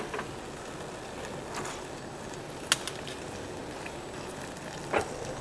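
Kitchen clatter over a steady background hiss: a few sharp clinks and knocks as a stainless mesh noodle strainer is handled over the clay pots on the gas range, the sharpest about three seconds in.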